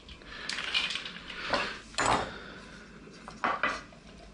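Small bowls clinking and knocking as they are handled and set down on a wooden cutting board, with a soft shuffle of fava beans. There is one sharp clink about two seconds in and two quick knocks near the end.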